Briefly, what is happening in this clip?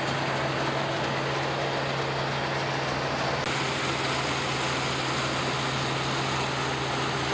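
Zoomlion crawler combine harvester running steadily while cutting rice: a constant engine hum with the clatter and whir of the header and threshing machinery.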